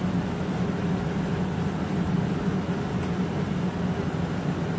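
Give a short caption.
Gas-fired glassblowing glory hole and its burner blower running, a steady rushing noise with a low hum that does not change.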